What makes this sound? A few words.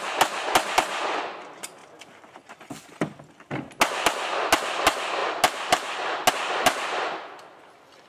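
pistol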